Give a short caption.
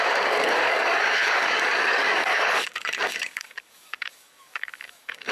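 Wind rushing over the microphone of a bicycle-mounted GoPro while riding.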